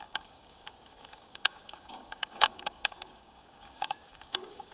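Barbecued chicken sizzling on hot grill grates, with irregular sharp pops and crackles of spitting fat.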